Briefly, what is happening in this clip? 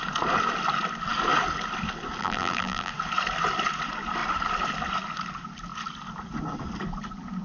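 Water lapping and splashing against the hull of a small boat as hands work over the side, with irregular splashes throughout and a steady hum underneath.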